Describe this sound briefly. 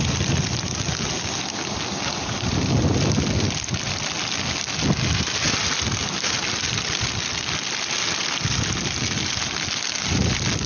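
Steady rain during a storm.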